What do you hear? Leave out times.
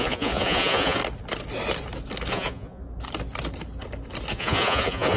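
Paper takeout bag rustling and crinkling as it is opened and handled, in two loud spells.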